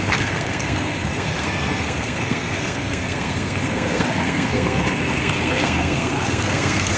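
Steady outdoor background noise, an even hiss and rumble with no clear single source, and a faint click shortly before the end.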